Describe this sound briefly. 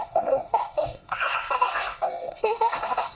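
A young boy laughing hard while being tickled: high-pitched peals of laughter in several runs with short breaths between them.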